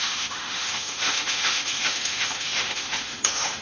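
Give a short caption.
Masala paste frying in oil in an iron kadai, sizzling.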